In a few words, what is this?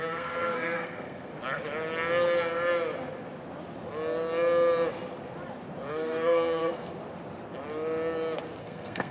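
calf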